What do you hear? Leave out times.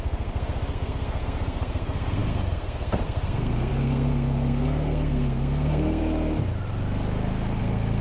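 Single-cylinder motorcycle engine idling with a fast, even beat.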